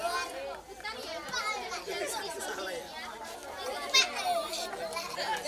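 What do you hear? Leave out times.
A crowd of young children's voices chattering and calling out over one another, with high-pitched shouts and squeals.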